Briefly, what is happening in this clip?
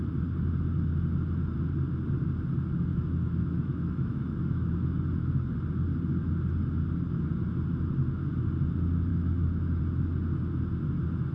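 Cessna 208 Caravan's single PT6A turboprop engine and propeller droning steadily in flight, heard from inside the cockpit as a constant deep hum with a higher whine above it.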